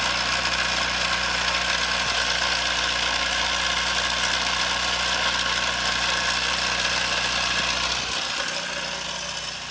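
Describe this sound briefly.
Small engine fuelled with propane through a GEET fuel processor, running steadily at about 3,600 rpm.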